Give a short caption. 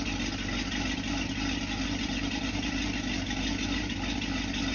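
Boat's V8 sterndrive engine running loud and steady on its trailer, exhausting through twin transom pipes with cooling water fed by a garden hose, on its first run after winter layup.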